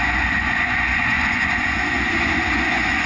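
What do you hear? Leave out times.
Steady roar of freefall wind rushing over a helmet-mounted camera during a wingsuit jump.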